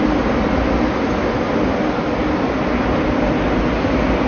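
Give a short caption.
Aria Express tram, a cable-hauled people mover, running steadily, heard from inside the car: an even rumble with a low hum and no change in level.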